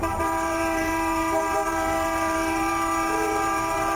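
A horn with several tones sounding together, held in one long steady blast of about four and a half seconds that cuts off just before the end.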